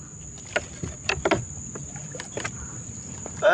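Scattered light knocks and taps on a wooden canoe's hull, about half a dozen irregular hits over a low background, as the angler shifts his rod and weight in the boat.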